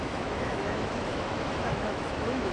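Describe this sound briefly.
Steady rushing roar of water pouring through a dam's open spillway gates, heard from a small boat on the tailwater.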